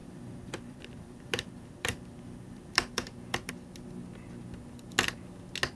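Plastic screen bezel of a Dell Inspiron 15 laptop being peeled off by hand, giving a string of irregular sharp clicks and snaps as it comes away from the display, with a low steady hum underneath.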